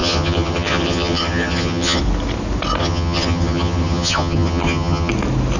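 Chewing a bite of layered sponge cake: soft, scattered wet mouth clicks and smacks, with a sharper click about four seconds in.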